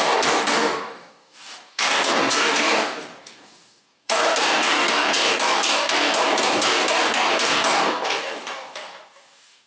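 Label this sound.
slapper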